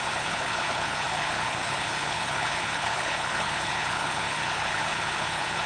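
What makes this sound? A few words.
miter saw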